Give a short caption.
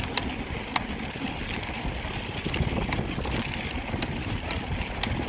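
Wheels rolling over a paving-stone street, a low rumble with irregular sharp rattling clicks, and wind buffeting the microphone.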